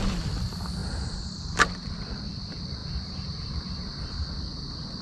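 Swish of a fishing rod whipping through a cast at the start, then a single sharp tick a little under two seconds in, over a steady high trill of insects.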